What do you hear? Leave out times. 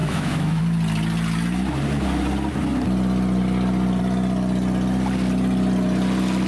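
Off-road vehicle engine running steadily while driving through a shallow river, its pitch dipping and shifting now and then.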